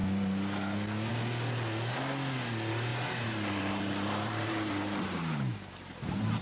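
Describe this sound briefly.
Jeep Wrangler JK engine revving up and down again and again as the 4x4 crawls up a rutted, rocky trail on open diffs.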